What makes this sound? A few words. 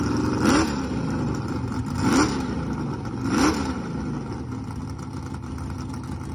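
car engine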